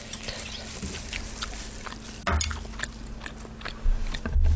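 A person chewing food close to the microphone: small wet mouth clicks throughout, a sharper click about halfway through, and a few low thumps near the end.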